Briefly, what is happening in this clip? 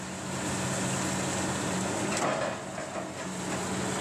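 Caterpillar 330B hydraulic excavator's diesel engine running under load, its note rising and falling as the hydraulics work, with cracking and clattering of brick, block and debris as the demolition grapple tears at the walls.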